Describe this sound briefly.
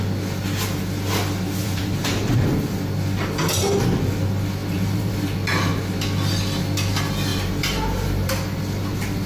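Scattered clinks and knocks of dishes and utensils being handled, about a dozen in all.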